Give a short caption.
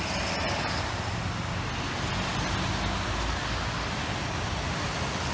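Road traffic passing close by.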